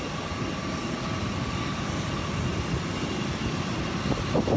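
Steady rumble and whine of jet airliner engines running, with a few short low thumps near the end.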